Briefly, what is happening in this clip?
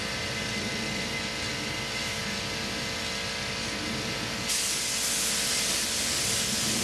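Air spray gun hissing steadily as it lays clear coat onto a motorcycle fairing, with a steady hum of several tones underneath.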